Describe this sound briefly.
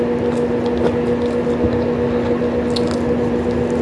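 Bubblegum being chewed close to the microphone, wet squishing and smacking, over a steady low hum.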